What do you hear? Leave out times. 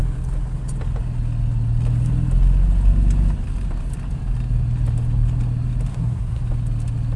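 Jaguar 420's 4.2-litre straight-six engine running at low revs in first gear, heard from inside the cabin.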